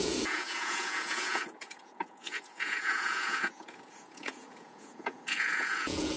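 Kitchen tap water running into a bucket of dry pigeon conditioner seed mix to soak it, a hissing noise that stops and starts a few times, with scattered clicks and scrapes.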